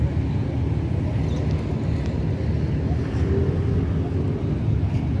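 Steady low rumble of outdoor city background noise.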